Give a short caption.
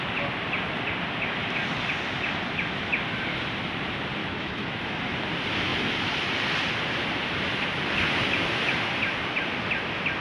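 Steady rush of muddy floodwater flowing over the ground.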